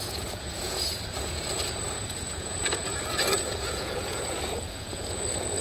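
RC4WD Trail Finder 2 scale crawler truck driving over rough ground, its small electric motor and geartrain running. A cluster of clicks and knocks comes about two and a half to three and a half seconds in.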